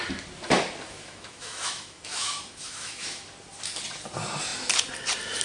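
Plastic wrapper of a trading-card multipack rustling and crinkling in short bursts as it is opened by hand and the packs pulled out, with one sharp click about a second in.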